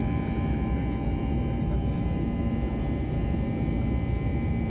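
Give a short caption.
Steady cabin drone of an Airbus A320-family airliner's turbofan engines during the climb after takeoff, heard from a window seat. Several steady whining tones sit over the low rumble.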